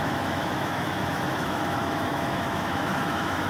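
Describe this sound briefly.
Rolls-Royce Trent 7000 turbofans of an Airbus A330-900neo at taxi power, heard from afar as a steady rumble with a thin steady whine.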